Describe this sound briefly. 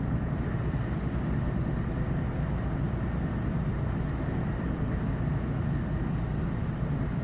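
Steady low rumble of ship engines as a harbour tugboat alongside pushes a large car ferry round during its departure, heard from the ferry's open deck.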